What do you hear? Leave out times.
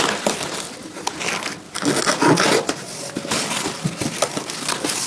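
A cardboard shipping box being opened by hand.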